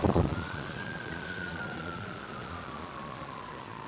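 A siren wailing: one tone that rises briefly, then falls slowly through the rest, over steady road noise from a moving car. A short loud burst of noise comes at the very start.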